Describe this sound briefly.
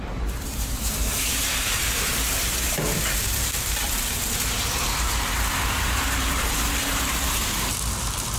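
Beaten egg sizzling on a hot, oiled flat-top steel griddle.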